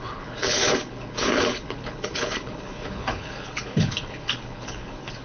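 Kalguksu noodles in spicy sauce being slurped into the mouth, two quick rushes of slurping about a second in. After that, a few light clicks and one soft thump of chewing and utensils.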